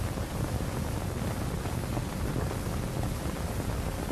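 Steady hiss and rumble of a worn old film soundtrack, with no other sound standing out.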